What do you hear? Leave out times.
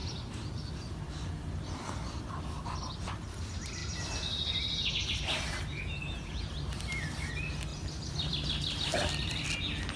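Birds chirping in short bursts of quick, high notes over a steady low background noise.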